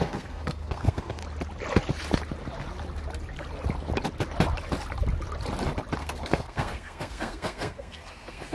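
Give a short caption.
Water sloshing and splashing in shallows as a large hooked rohu is lifted out by hand, with many short splashes and knocks over a steady low rumble.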